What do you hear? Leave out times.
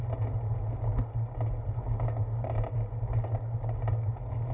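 Steady, loud rumble of a bicycle rolling over a concrete path, mostly tyre and frame vibration with wind noise, heard through a handlebar-mounted GoPro.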